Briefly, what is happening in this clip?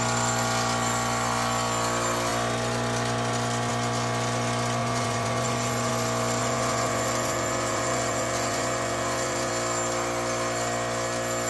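Bench grinder running at steady speed, its motor humming on a constant tone, with the hiss of a metal Bowie knife guard being ground against the wheel.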